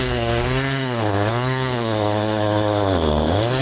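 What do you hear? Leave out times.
Two-stroke chainsaw cutting into a tree, its engine note dipping and recovering again and again as the chain bites under load.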